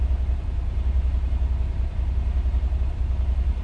motor bike start up and run ... lavalier mics ... 700cc parallel twin ... 270 degrees firing order ...
Helperthorpe, Malton, UK